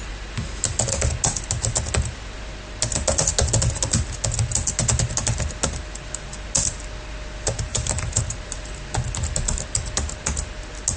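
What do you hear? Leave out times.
Typing on a computer keyboard: quick runs of key clicks in bursts, with short pauses between them.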